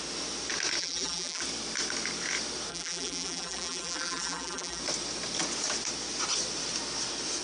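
Irregular sharp clicks and taps, about a dozen, in two clusters with a pause in the middle, over a steady hiss.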